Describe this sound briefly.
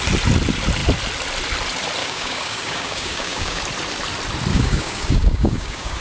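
Water trickling and splashing over stones as it pours from the outlet of a dry stone water channel, a steady hiss.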